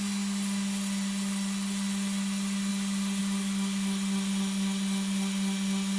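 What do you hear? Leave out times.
Electric detail sander running with a steady hum, its pad rubbing over a painted canvas.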